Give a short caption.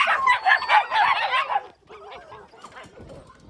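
Recorded husky puppies howling, played through a smartphone speaker: two long howls, each sliding down in pitch.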